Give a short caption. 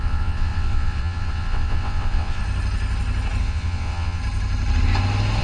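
ATV engine running at low riding speed.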